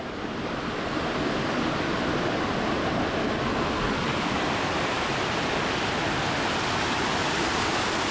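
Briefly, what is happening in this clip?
Waterfall: a steady, dense rush of falling water.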